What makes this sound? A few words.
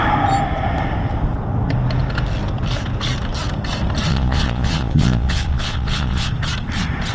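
ratchet wrench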